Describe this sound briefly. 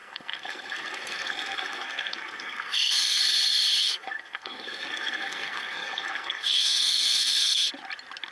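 A scuba diver breathing through a regulator underwater.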